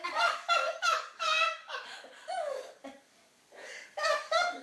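Hearty, high-pitched human laughter in repeated bursts, with a short pause about three seconds in.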